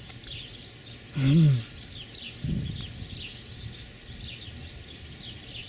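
Small birds chirping in short repeated calls, with one brief wordless low voice sound from a person about a second in.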